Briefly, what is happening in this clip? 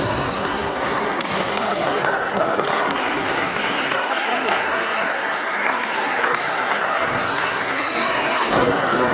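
Table tennis balls clicking off bats and tables, many quick hits from several tables in play, over a steady hall hubbub.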